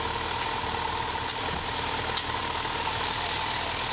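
A large scooter's engine idling steadily.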